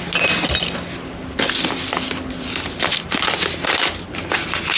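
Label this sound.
packaging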